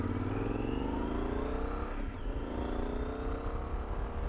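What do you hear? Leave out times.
Yamaha Super Ténéré's 1,200 cc parallel-twin engine pulling away and accelerating through the gears.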